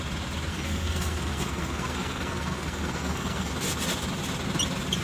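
Truck engine running steadily at idle, heard from inside the cab, with a few faint clicks around four to five seconds in.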